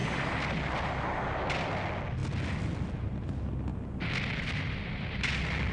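Rock-blasting explosions: several blasts go off one after another over a continuous deep rumble of falling rock and debris.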